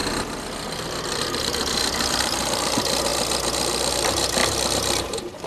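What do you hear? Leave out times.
Van engine idling, just started on a jump from an 18-volt Bosch cordless tool battery wired across its flat battery's terminals.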